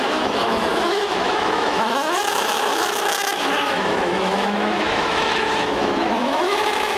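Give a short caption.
Open-wheel single-seater race cars passing one after another at racing speed, their engines climbing in pitch through gear after gear, with several cars often heard at once.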